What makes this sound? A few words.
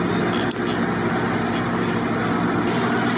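machinery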